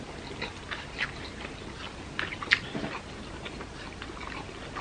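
Chewing and eating sounds: scattered small clicks and ticks of mouth and food, with a couple of soft low murmurs.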